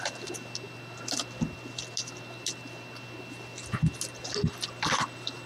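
Scattered clicks, taps and rustles of chipboard and peeled tape backing being handled on a cutting mat, with two soft thumps about four seconds in and a denser patch of rustling near the end.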